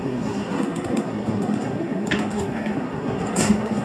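A couple of faint computer mouse clicks, one a little over two seconds in and another about three and a half seconds in, over quiet room noise.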